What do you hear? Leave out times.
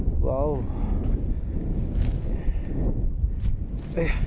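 Wind buffeting the microphone in a heavy, steady rumble.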